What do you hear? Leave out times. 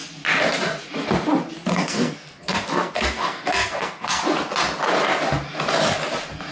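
Scissors cutting through corrugated plastic (Correx) board, a long run of short, crisp snips and crunches as the board's edges are trimmed.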